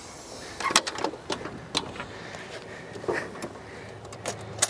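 Scattered clicks and clunks from handling an old car: the driver's door being opened and the ignition key being checked.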